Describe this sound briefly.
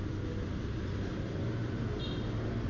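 Motor vehicle engine idling steadily, a low even hum, with a few sharp clicks along the way.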